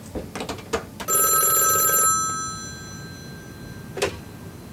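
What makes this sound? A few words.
telephone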